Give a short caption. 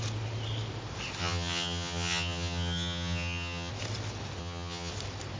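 Small kindling campfire crackling faintly as thin sticks are handled and laid onto it, with scattered sharp snaps and knocks.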